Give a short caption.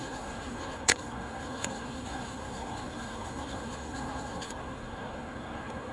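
Steady low room hum with a few light knocks of the engraving work being handled.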